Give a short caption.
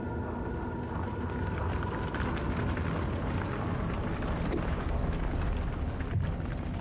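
A low, steady rumble from a film soundtrack.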